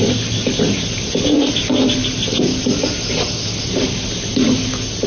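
A ladle scraping and knocking in an aluminium wok as spice paste is stirred while it fries, in short, irregular strokes. Crickets chirp faintly in the background.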